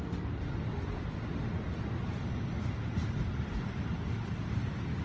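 JR 205 series electric commuter train pulling away along the platform as its rear car goes by: a steady low rumble of wheels and running gear on the rails, with a few faint ticks.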